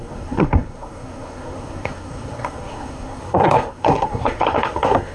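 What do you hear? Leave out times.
Small plastic hand sanitizer bottles being handled: sharp clicks and knocks.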